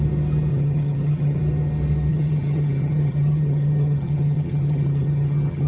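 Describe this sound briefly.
Cabin noise inside a McDonnell Douglas MD-90 taxiing with its engines at idle: a steady low hum under an even rush, with no change in pitch or level.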